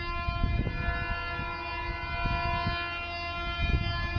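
Indian Railways locomotive air horn held in one long blast, several tones sounding together, cutting off near the end. Under it run the rumble and irregular wheel knocks of a train's coaches passing along the platform.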